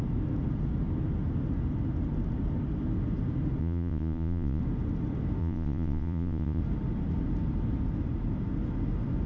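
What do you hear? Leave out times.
Steady cabin roar inside a Boeing 757-300 in flight, heard from a window seat over the wing: a constant low rumble of engine and airflow noise with no change in pitch or level.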